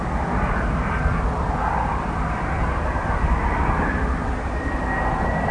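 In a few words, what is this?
jet engine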